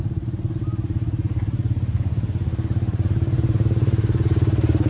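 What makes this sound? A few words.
motor vehicle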